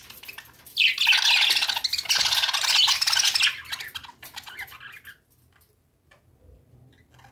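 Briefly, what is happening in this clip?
A flock of budgerigars chattering, with constant overlapping warbles, chirps and squawks.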